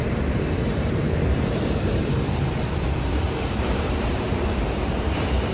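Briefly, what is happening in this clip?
New York City subway R142 train heard from aboard.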